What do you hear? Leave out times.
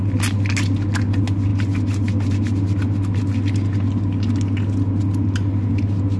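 Wet, soapy hands rubbing and scrubbing together.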